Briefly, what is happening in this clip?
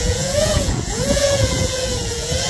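5-inch FPV quadcopter's four brushless motors and propellers spooling up on lift-off and hovering.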